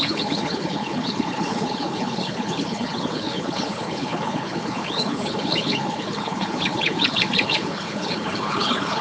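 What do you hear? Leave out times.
Marsh ambience.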